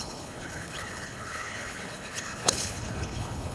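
Golf club striking the ball on a tee shot: one sharp crack about two and a half seconds in. Short high bird chirps repeat throughout.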